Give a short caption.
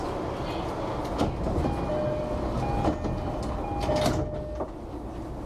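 Commuter train standing at a station platform: its two-tone door chime sounds a few times, high and low notes alternating, with the clunks of the sliding doors, over the steady hum of the stopped train.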